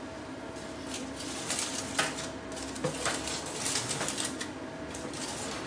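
Metal baking tray clinking and scraping against the oven's wire rack as it is slid out and handled, with crinkling aluminium foil, in a run of short irregular clatters over a steady hum.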